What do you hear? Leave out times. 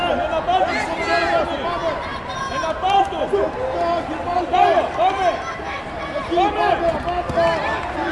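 Several people's voices calling and talking over one another in a sports hall, with no single voice standing out.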